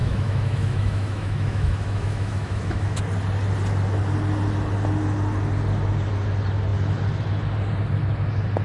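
A steady low engine rumble with a couple of brief clicks.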